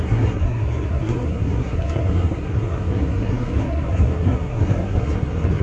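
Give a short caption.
MTR M-Train electric multiple unit running, heard from inside the carriage: a steady low rumble with a faint constant tone over it and a few light clicks.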